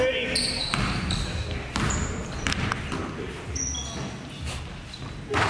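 A basketball bounces on a hardwood gym floor during play, in irregular thuds, with short high sneaker squeaks. The sound echoes in the large gymnasium.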